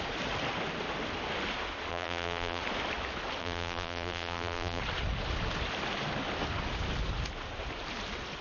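Steady rushing noise of rain and wind on the microphone, with a low rumble swelling from about four and a half to six and a half seconds in.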